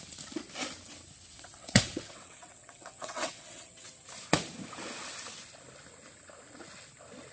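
Floodwater sloshing and splashing around a person wading through it, with two sharp, heavy thuds: one about two seconds in and another a little past halfway.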